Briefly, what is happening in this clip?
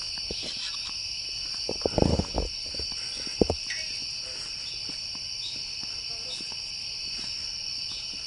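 A steady, high, continuous chorus of night insects.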